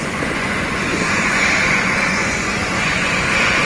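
Steady rushing background noise without a clear tone, getting slightly louder about one and a half seconds in.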